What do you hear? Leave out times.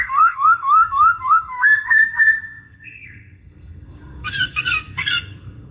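Black-throated laughingthrush singing loudly: varied phrases of rapid repeated whistled notes and upward slurs, several in a row, broken by short pauses.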